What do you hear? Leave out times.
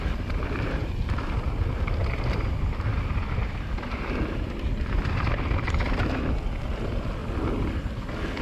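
Downhill mountain bike riding a dirt trail at speed: steady wind rumble on the microphone and tyre noise, with the bike clattering over bumps again and again.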